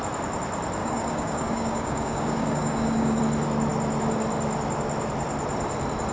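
Crickets chirping in a steady, even pulse over a constant outdoor hiss. A low hum swells and fades in the middle, and there is a sharp click near the end. No thunder is heard with the lightning flash.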